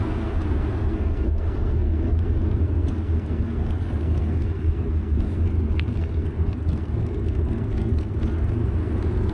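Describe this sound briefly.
Steady, loud low rumble of wind buffeting an action camera's microphone while cycling, mixed with tyre and road noise.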